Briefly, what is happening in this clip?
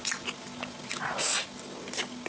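Close-up eating sounds: a metal spoon scooping and clicking in a jar of soft cream dessert, with wet mouth smacks and lip sounds as the cream is eaten. A low steady hum runs underneath.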